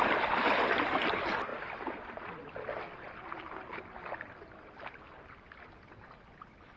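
Shallow sea water splashing around wading feet, loud for about the first second and a half; then the sound cuts to a much fainter wash of gentle water that fades away.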